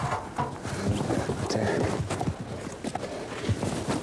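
Irregular knocks and scuffing on wooden planks as a person climbs into a wooden tree hut and sits down.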